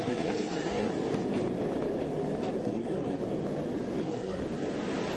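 Steady, loud rush of rain and wind noise on the microphone of a handheld camera.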